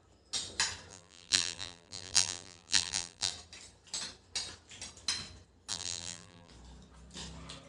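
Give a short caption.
Metal forks and spoons clinking and scraping against plates in quick, irregular strikes.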